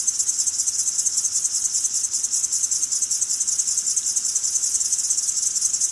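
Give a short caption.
Daytime insect chorus of a South American tropical forest: a loud, steady, high-pitched buzzing drone with a fast pulsing texture.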